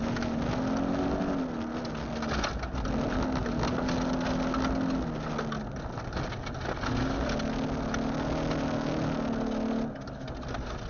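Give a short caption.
Rally car engine heard from inside the cabin, revving up and dropping back over and over through gear changes under hard acceleration on a gravel stage. Gravel pings and rattles against the car's underside throughout.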